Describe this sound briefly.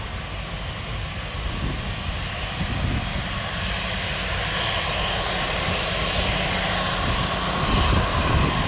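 Airbus A320-200 jet airliner's twin engines running as it rolls along the runway after landing.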